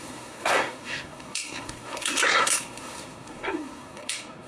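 Sig Sauer P938 pistol being unloaded by hand: a series of sharp metal clicks and clacks, the loudest about a second in, as the magazine is dropped and the slide is worked to clear the chamber.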